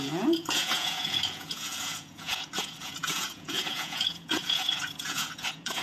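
Slotted stainless steel spoon stirring crisp fried boondi and peanuts in a stainless steel bowl: a continuous crunchy rattle with many quick clicks of spoon and grains against the steel. The crispness of the fried mixture shows in the sound.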